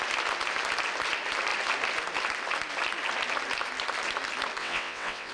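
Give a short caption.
An audience applauding.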